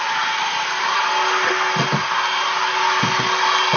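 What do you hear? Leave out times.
Counter-rotating brush (CRB) carpet cleaning machine running as it is pushed over carpet, working a freshly applied pet-stain treatment into the pile.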